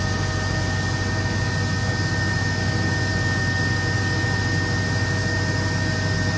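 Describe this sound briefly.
Helicopter cabin noise in flight.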